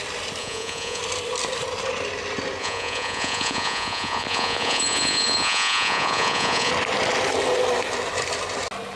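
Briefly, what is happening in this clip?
Motorised toy train in KAI livery running on plastic track: a steady whirring motor with the wheels rattling over the track.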